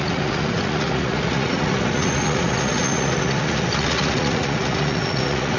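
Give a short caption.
Nissan Diesel Space Arrow RA coach's inline-six turbo diesel cruising, heard from inside the cabin as a steady low drone with road noise.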